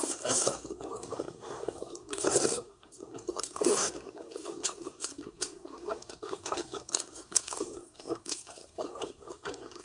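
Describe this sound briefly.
Close-miked biting and chewing of glazed braised pork belly, a steady stream of irregular short mouth clicks and smacks.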